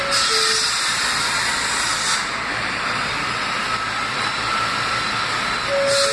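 R160B subway car's two-note descending door chime sounds twice, about half a second in and again near the end, each time with a burst of hiss. Underneath is a steady high whine and hiss from the standing train, as the doors close before departure.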